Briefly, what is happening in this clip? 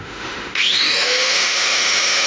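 Steel being worked in a bench vise.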